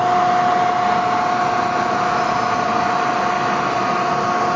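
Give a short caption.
Hydraulic power unit of a Horn Metric 100TSR CNC tube bender running, a steady whine of several constant tones over a hum.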